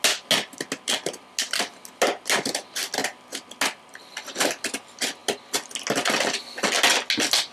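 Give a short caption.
Stiff clear-plastic blister packaging being handled and opened: dense runs of sharp crackles and clicks of the plastic.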